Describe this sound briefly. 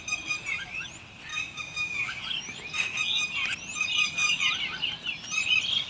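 Many small birds chirping and twittering together in a dense, continuous chorus of short high notes.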